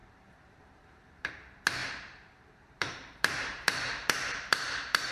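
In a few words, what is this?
hammer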